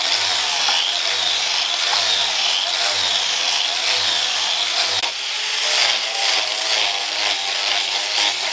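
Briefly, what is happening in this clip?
Electric angle grinder with a sanding disc running and grinding a wooden knife handle to shape: a steady, loud grinding noise with a high whine that wavers as the disc bites.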